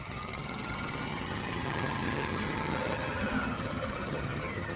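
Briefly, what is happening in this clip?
Autocar ACX garbage truck with an Amrep automated side-loader arm at work: the engine runs and revs while the hydraulic arm whines up and down, with several sharp metallic clanks and bangs as carts are gripped, emptied into the hopper and set back down.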